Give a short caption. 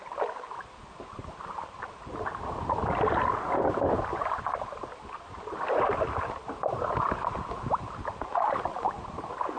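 Kayak paddles dipping and pulling through river water, with splashes and drips coming in uneven swells and a few sharp knocks.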